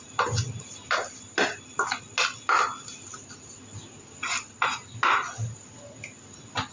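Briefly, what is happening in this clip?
Wooden spoon knocking and scraping against a small plastic bowl to tap ginger paste out into a pan of sugar syrup.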